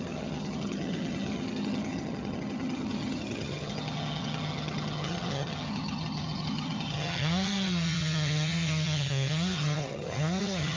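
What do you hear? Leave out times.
Two-stroke Stihl chainsaw bucking a pine log.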